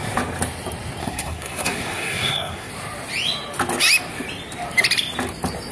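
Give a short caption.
Canaries giving short, scattered chirps and call notes.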